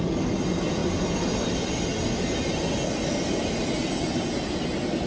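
GWR 6800 'Grange' class 4-6-0 steam locomotive running slowly past at close range: a loud, steady rumble and hiss of wheels and steam, with thin high squealing tones.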